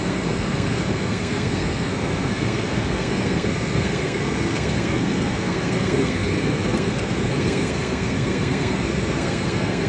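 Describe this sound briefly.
Steady drone of aircraft engines and rushing air heard from inside the cabin during flight.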